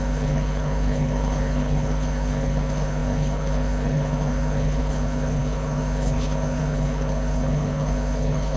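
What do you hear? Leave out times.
Steady electrical hum with several overtones and a thin high whine above it, unchanging throughout.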